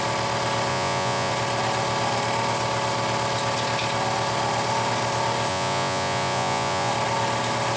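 A steady machine hum that holds at one level, with a faint stepping tone above it.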